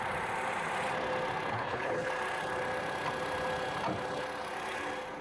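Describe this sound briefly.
A 2014 Vauxhall Astra J's engine running steadily at an even idle-like speed.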